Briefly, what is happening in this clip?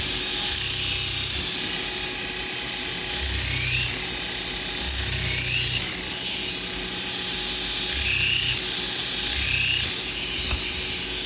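NSK finger belt grinder running with a steady high-pitched whine while chamfering the edges of a steel part. The belt is pressed onto the metal about half a dozen times, each pass adding a grinding rasp and a low rumble, with the pitch dipping under the load and swinging back up as the belt is lifted off.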